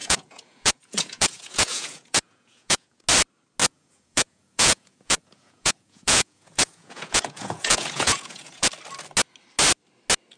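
Hoverboard circuit boards and parts being rummaged through by hand: irregular loud, sharp clacks and cracks, with two stretches of rustling handling noise.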